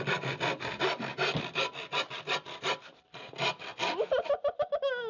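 Hand saw cutting through a thin wooden board in quick back-and-forth strokes, with a short pause partway through. Near the end a drawn-out vocal sound rises and falls over the sawing.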